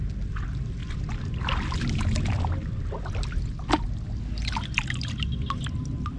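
Shallow muddy water sloshing, trickling and dripping as a hand searches through it among floating plants, with many small drips and splashes. Near the end, water drips off a small turtle lifted out of the water.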